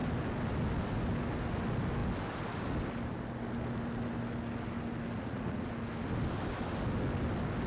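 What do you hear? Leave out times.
Onboard sound of a World Models Thermal Rider EP electric RC plane in flight: its electric motor and propeller hum steadily under heavy rushing wind noise.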